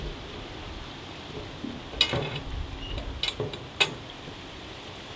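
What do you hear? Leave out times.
Plastic compost-tumbler side panel being handled and slid down over a black pipe on a metal rod: a few light clicks and knocks.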